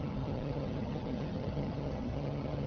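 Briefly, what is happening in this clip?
Bajaj electric fan heater (blower) running steadily, a constant fan rush with a low hum, blowing hot air onto a rubber balloon held at its grille.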